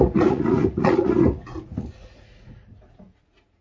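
Hand-pumped marine toilet (boat head) being flushed on the dry-bowl setting: a quick run of plunger strokes emptying the bowl, loud for about a second and a half, then fading away.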